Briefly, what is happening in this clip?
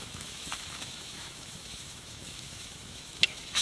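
Pieces of beef sizzling on a hot stone in a campfire, a steady high hiss, with scattered clicks and scrapes from a knife blade turning the meat on the stone.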